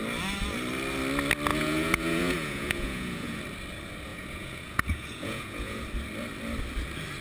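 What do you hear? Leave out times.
Motocross bike engine at close range, revving up hard and dropping back again and again as it goes through the gears, with several sharp thuds along the way.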